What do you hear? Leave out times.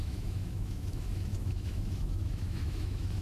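Steady low rumble of a Mercedes-Benz E 300 de diesel plug-in hybrid on the move, mostly road and wind noise heard from inside the cabin.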